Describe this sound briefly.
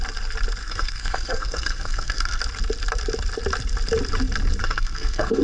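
Muffled underwater sound picked up by a submerged camera.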